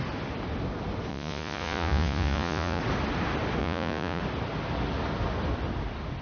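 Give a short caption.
Surf breaking on a sandy beach.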